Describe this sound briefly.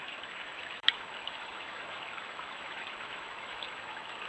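A shallow stream running over stones, a steady trickling rush.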